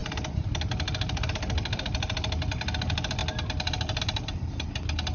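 Hand-cranked boat trailer winch ratcheting as its strap pulls the boat up onto the trailer: rapid, even clicking of the ratchet pawl at about ten clicks a second, pausing briefly near the start and slowing near the end.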